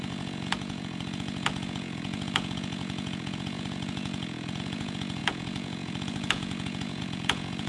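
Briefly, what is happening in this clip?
Stihl MS 462 C-M chainsaw cutting at full throttle, its pitch dipping and recovering under load.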